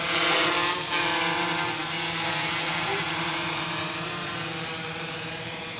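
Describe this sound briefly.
Gaui 330X quadcopter's electric motors and propellers buzzing as it lifts off and flies, the pitch rising and falling with throttle.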